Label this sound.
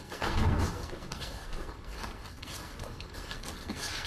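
footsteps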